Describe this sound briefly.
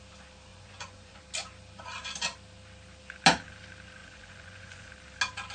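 Scattered metallic clicks and taps from hands handling small toy steam engines.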